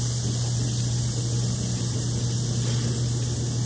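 Citric acid and baking soda solution fizzing under a thick head of foam: a steady soft hiss over a steady low hum.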